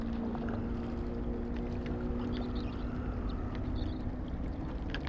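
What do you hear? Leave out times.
A steady low motor hum with several held tones runs throughout.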